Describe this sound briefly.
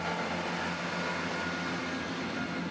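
Class 165 diesel multiple unit pulling away from a station.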